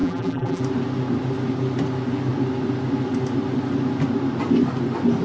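Steady low machine hum, like a computer or room fan, with a few faint short clicks from a computer mouse.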